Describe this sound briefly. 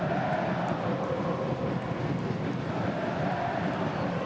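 Football stadium crowd noise: many voices at an even, steady level, with fans chanting in recurring swells.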